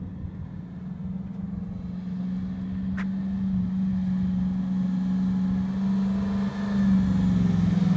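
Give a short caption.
Straight-piped Mercedes-Benz CLK55 AMG V8 with its muffler deleted, driving up. Its exhaust holds a steady note that grows louder as the car approaches.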